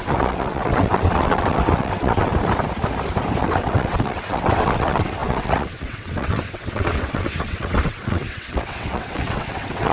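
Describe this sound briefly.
Wind buffeting the microphone on a moving motorboat, gusting louder and softer, over the rush of water along the hull.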